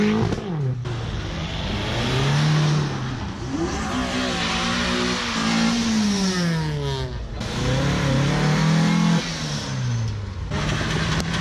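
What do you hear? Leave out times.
Several cars pulling away hard one after another, each engine revving up and dropping back between gears, so the engine pitch rises and falls several times in a row.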